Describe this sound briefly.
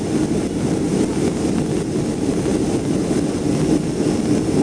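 Steady cabin noise inside a Boeing 757 after takeoff: the low, even rush of its twin turbofan engines and the airflow past the fuselage, heard from a window seat over the wing.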